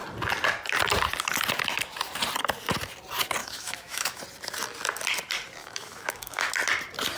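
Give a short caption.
Toy packaging being handled and torn open: irregular crinkling and tearing crackles that come and go, with hands brushing close to the microphone.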